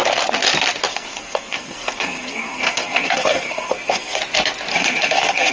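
Golden retriever chewing and ripping up a flower pot: a steady run of irregular cracks, crunches and scrapes.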